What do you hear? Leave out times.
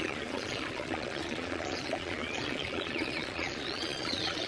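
Running water of a stream, a steady rushing and trickling, with a few faint high chirps over it.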